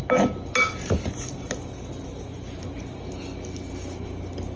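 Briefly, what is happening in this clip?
Pasta salad being tossed in a ceramic bowl: a utensil knocks and scrapes against the bowl.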